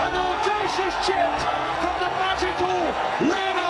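Edited soundtrack of a voice with rising-and-falling glides over a pulsing bass beat.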